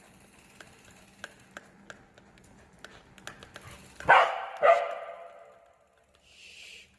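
A corgi gives two sharp barks about half a second apart, each dropping in pitch. Under them a bicycle freewheel ticks faintly as the bike coasts.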